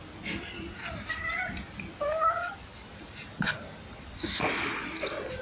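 A cat meowing faintly, a few short meows between about a half and two and a half seconds in, followed by a sharp click and a brief burst of noise.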